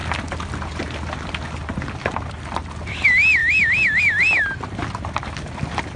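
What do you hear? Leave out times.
A warbling whistle.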